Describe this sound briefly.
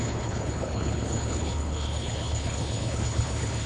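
Irish Rail 071 class diesel-electric locomotive.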